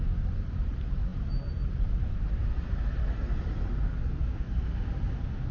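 Road traffic on a city street: cars idling and pulling away at an intersection, a steady low rumble.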